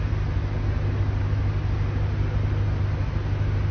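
Single-engine light aircraft's propeller engine droning steadily, heard inside the cockpit during the approach to landing: an even low hum under a constant rush of noise.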